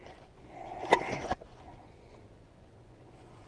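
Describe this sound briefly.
Handling noise of an empty aluminium drink can and paracord.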